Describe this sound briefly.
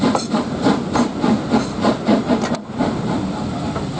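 LSWR S15 class No 506, a two-cylinder 4-6-0 steam locomotive, hauling its train: a steady, rapid run of exhaust beats with steam hiss, heard from an open carriage window.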